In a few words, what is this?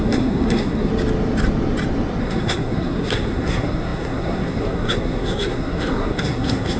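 paintbrush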